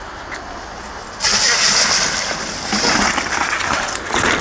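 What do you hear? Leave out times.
Mountain bike splashing through a muddy puddle.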